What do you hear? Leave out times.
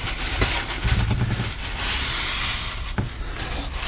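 Wad of blue paper towel rubbing back and forth over a cracked, resin-coated phone screen glass, wiping off the excess epoxy: a dry scuffing hiss that swells and fades with each stroke, with a couple of small clicks.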